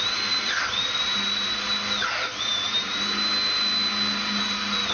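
Cordless drill running at high speed with a steady whine, drilling out the handguard screw hole in a FAL gas block with a 0.204-inch bit under light feed. The whine dips briefly twice, about a second and two and a half seconds in, then picks up again.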